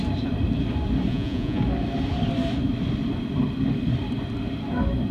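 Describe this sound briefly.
Hanshin 9000 series electric train running on elevated track, heard from inside the front car.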